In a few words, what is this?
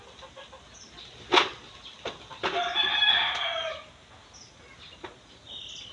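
rooster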